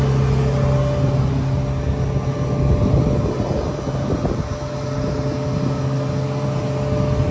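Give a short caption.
Engine of a Hako Powerboss ride-on industrial sweeper running at a steady speed.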